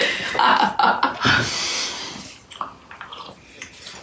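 Breathy laughter in the first second and a half, with faint, sticky squishing of dog-treat dough being kneaded by hand.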